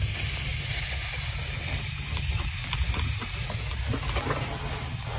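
Steady hiss of pressurised gas blowing through an air-conditioning refrigerant line set, just after a foam pipe-wiper pig has been pushed out of the line, with a few faint clicks.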